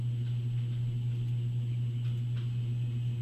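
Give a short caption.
Steady low electrical hum with no speech, and a few faint clicks.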